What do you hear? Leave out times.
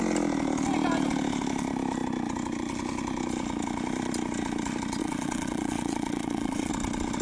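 Engine of a two-man earth auger (post hole digger) switching between idle and full throttle while drilling a hole in soil.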